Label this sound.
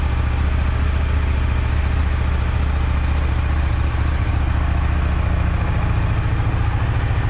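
motorcycle engine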